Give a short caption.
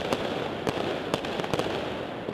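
Fireworks display going off.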